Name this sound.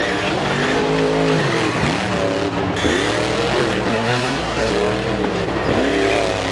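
RC car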